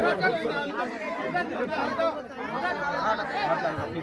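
A crowd of people talking at once: loud, overlapping chatter of many voices with no single voice standing out.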